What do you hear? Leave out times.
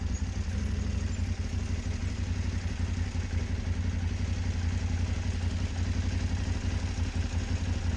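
Motorcycle engine idling steadily, heard close up from a camera mounted on the bike.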